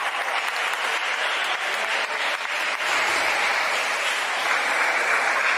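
Steady applause-like din of a crowded table tennis tournament hall: a dense, even patter with faint voices underneath, growing a little louder about halfway through.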